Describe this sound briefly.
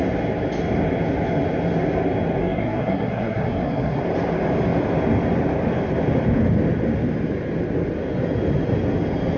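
BEML-built metro train running, heard from inside the car: a steady rumble of wheels on rail with a faint, constant high whine.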